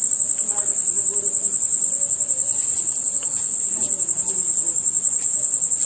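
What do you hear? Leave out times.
A cricket chirping in a steady, rapidly pulsing high-pitched trill.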